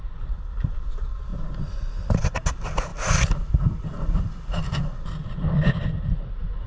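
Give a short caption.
Mountain coaster carts on the steel track at the station.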